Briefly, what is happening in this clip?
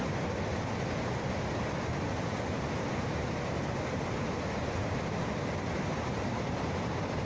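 A rainforest river in flash flood after heavy rain: the high, fast brown water rushes over rocks in one loud, steady, unbroken rush.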